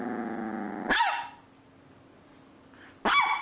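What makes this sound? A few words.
dog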